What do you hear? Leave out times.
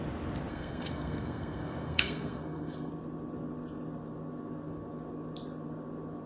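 Close-up eating sounds: a person chewing soft food, with wet mouth clicks and the scattered small clicks of a fork against a plate, over a steady hum.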